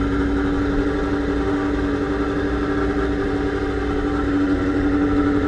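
Motorcycle engine running at a steady idle, heard from a helmet-mounted camera, with an even hum over a low rumble. The steady hum drops out abruptly just before the end.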